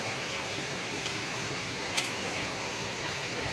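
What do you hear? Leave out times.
Steady rushing of a river.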